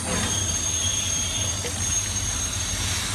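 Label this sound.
pouring liquid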